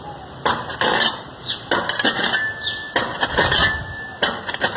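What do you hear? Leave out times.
Digging into hard, stony dirt with a hand tool.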